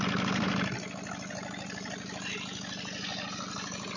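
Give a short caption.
Stationary tubewell engine running steadily, driving the water pump by belt.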